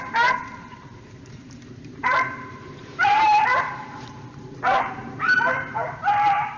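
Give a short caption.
A pack of beagles baying while running a hare.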